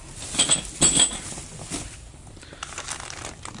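Clear plastic bag of spark plug caps crinkling as it is picked up and handled, with the loudest rustles about half a second to one and a half seconds in.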